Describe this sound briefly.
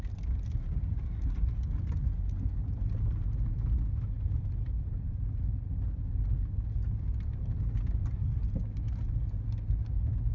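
Volkswagen Type 2 bus heard from inside the cab, driving over a rough dirt track: a steady low rumble of engine and tyres, with scattered rattles and knocks from the body over the bumps.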